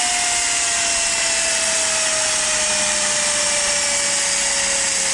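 Steam-driven Tesla disc turbine running: a loud, steady hiss of steam jetting through it, with the turbine's whine slowly falling in pitch as it slows. The turbine is driving a car alternator as its load.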